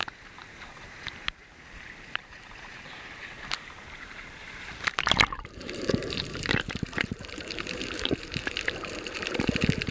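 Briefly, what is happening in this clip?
Water sloshing and crackling against an underwater camera as a snorkeler swims, heard muffled through the housing.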